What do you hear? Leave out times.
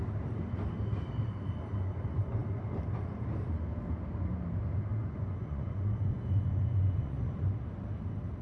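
CAF Urbos 100 tram passing at low speed: a steady low running hum.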